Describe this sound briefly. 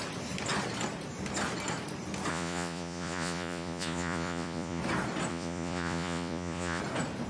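TX-DL12 automatic paper cup making machine running in production.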